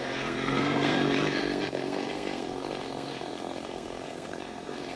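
A motor vehicle's engine running, growing louder for about a second and then slowly fading away, as if passing by.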